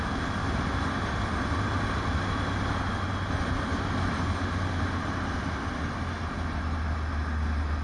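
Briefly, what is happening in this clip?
Motorcycle engine running under way, mixed with rushing wind noise, as the bike picks up speed.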